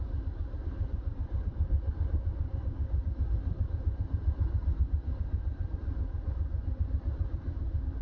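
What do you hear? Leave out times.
Stopped Amtrak California Zephyr train idling: a steady low rumble with a faint hum.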